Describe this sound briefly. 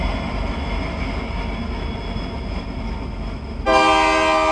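CN freight locomotive's air horn sounding two long blasts for the level crossing.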